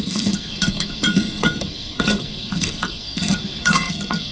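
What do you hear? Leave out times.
Lit charcoal briquettes clinking as they are tipped from a metal chimney starter and set one by one on the lid of a cast-iron Dutch oven, knocking against the iron and against each other.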